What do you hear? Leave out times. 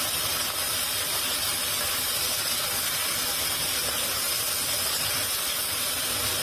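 Scallops sizzling in a hot wok, a steady hiss of frying and steam as the water in the pan cooks off, with a steady mechanical hum underneath.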